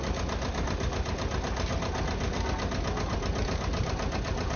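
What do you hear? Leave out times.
Small single-cylinder engine running steadily at idle with a fast, even pulse.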